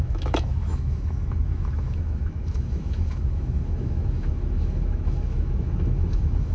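Car driving over an unsealed dirt track, heard from inside the cabin: a steady low rumble of engine and tyres, with a couple of light knocks in the first second.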